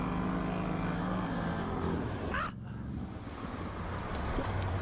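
ATV engine running at steady high revs, then dropping off about two and a half seconds in and going on as a rougher, noisier rumble.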